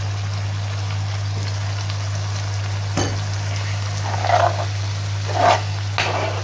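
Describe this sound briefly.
A metal spoon stirring and scraping chunks of lamb liver in a dark non-stick pan: two spells of short scrapes with a lull between. A steady low hum runs beneath.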